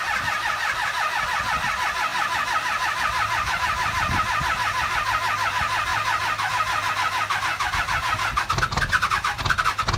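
A 2001 24-valve Cummins 5.9 L inline-six diesel being cold-started in about 12°F after sitting without a block heater. It cranks over on the starter with an even, rapid rhythm for about eight seconds, then begins catching and firing unevenly near the end.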